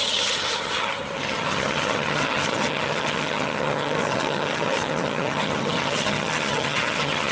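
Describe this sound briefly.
Anar flower-pot fountain and six chakri ground spinners burning together.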